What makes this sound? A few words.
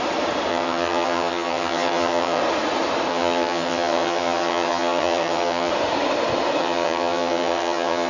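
freight train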